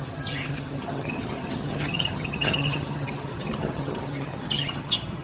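Budgerigars giving a few short, soft chirps and chattering calls, with a single sharp click about four and a half seconds in.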